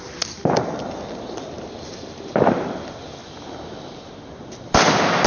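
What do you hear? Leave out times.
Keller Super Böller A firecracker: its fuse sputters.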